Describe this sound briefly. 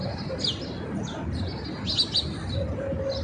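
Many small birds chirping busily in quick, high, falling notes.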